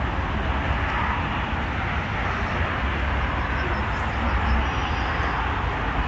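Steady outdoor background noise at an open-air flea market, with a low rumble underneath and no distinct events.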